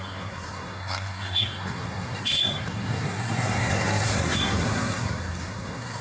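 Street traffic noise with two short vehicle horn toots, about one and a half and two and a half seconds in, and the rumble of a vehicle swelling and fading near the middle.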